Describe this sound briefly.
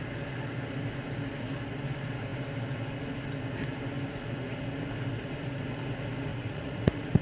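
A steady low mechanical hum.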